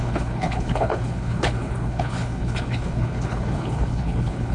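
Hands rubbing oil and seasoning into raw turkey thighs: wet squishing with small smacks and clicks, the sharpest about a second in, over a steady low hum.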